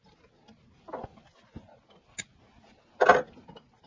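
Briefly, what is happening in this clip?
A homemade lever-type fork spring compressor being eased off by hand: light scattered metal clicks and rattles from the lever arm and its bolts.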